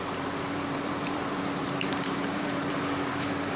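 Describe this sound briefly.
Wet eating sounds of masala rice and prawn curry eaten by hand: squishy chewing and mixing of rice, with scattered small clicks over a steady background hum.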